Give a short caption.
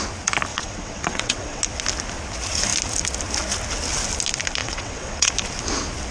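Steady rush of a small creek.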